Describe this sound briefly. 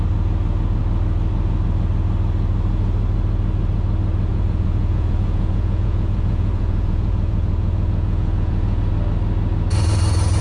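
Steady low drone of a moving motor vehicle.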